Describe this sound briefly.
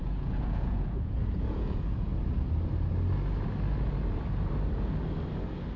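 Riding noise from a Wmoto Gemma 125 scooter on the road: heavy wind rumble on the microphone over the engine running.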